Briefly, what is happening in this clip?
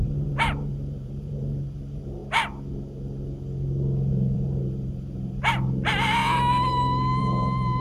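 Triple-reed diaphragm coyote howler blown by mouth.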